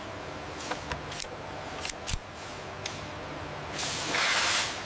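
Panel being fitted onto a metal floor rail: a handful of sharp clicks and knocks, the loudest just past two seconds in, then a loud hiss about four seconds in, over a steady low machine hum.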